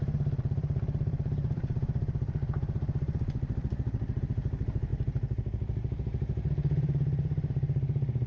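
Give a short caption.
Suzuki Raider Fi 150's single-cylinder engine running steadily at low revs through an aftermarket black Indo exhaust can with a built-in honeycomb baffle, its note bouncing off close alley walls.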